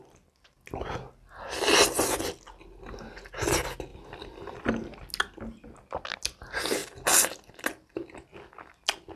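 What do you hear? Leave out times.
Close-miked mouth sounds of a person eating grilled fish by hand, chewing and biting with many short crunches and smacks.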